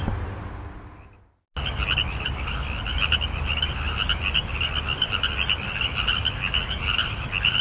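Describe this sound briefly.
A chorus of frogs calling in fast, steady pulsing trills over a low rumble.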